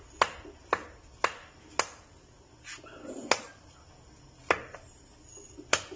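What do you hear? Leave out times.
Kitchen knife slicing a peeled banana on a plastic cutting board.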